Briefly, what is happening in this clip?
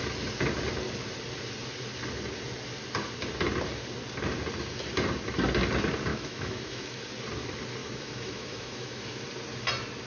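Ground chicken and diced carrots frying in a nonstick pan with a steady sizzle, while a spatula stirs and scrapes against the pan in irregular strokes.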